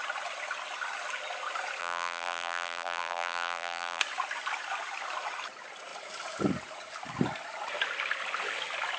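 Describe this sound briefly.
Running stream.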